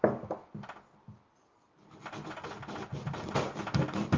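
Kitchen knife cutting a whole pomegranate over a wooden chopping board. There are a few sharp clicks in the first second, then, after a short pause, a dense crackling scrape from about two seconds in as the blade works through the tough rind.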